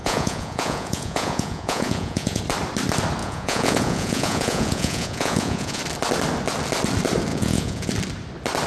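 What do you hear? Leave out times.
Aerial fireworks bursting overhead in a dense, unbroken series of bangs and crackles.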